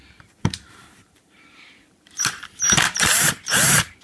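Metal hand tools clattering and rattling in a plastic toolbox: one click about half a second in, then a dense run of rattling from about two and a half seconds in, loudest near the end.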